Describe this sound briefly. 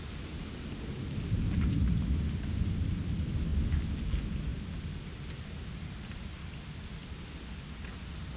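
Steady rain falling, an even hiss.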